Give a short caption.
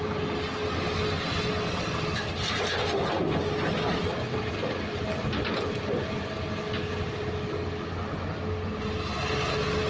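Hitachi hydraulic excavator's diesel engine running steadily under load while it digs and swings.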